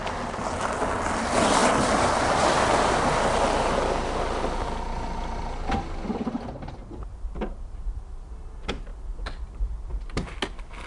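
A car pulling in slowly over a gravel drive, engine and tyre noise swelling then dying away about six seconds in. Then a scattering of sharp clicks and knocks.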